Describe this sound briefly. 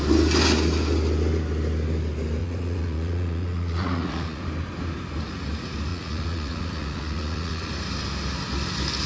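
Heavy diesel truck engine running steadily.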